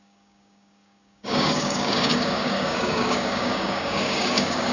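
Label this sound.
power tools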